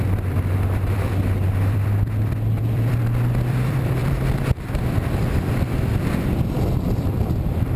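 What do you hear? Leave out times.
Vehicle engine running steadily under a noisy rush.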